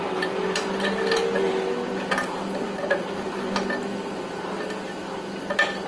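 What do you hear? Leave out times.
Light, irregular clinks and taps of small metal parts and hand tools being handled.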